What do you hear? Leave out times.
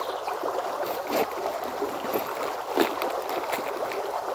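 River water running steadily, with occasional faint clicks.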